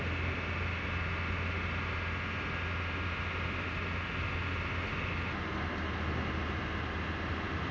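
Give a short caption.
Steady drone of a vehicle driving at highway speed, heard from inside the cab: a strong low engine hum under road and tyre noise.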